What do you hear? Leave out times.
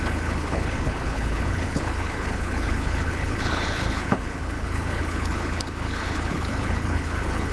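Sportfishing boat's engine running steadily under an even haze of water and wind noise.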